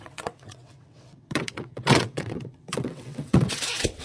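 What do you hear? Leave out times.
Clear plastic food-storage containers and fridge drawers being handled: a run of irregular plastic clicks and knocks as lids are pressed shut and bins set down, with short stretches of sliding and rustling in between.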